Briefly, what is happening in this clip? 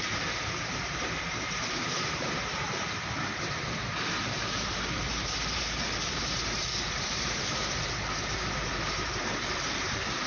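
Hino 500 container truck moving slowly with its trailer: a steady rumble with the empty container chassis rattling and several sharp metal clanks.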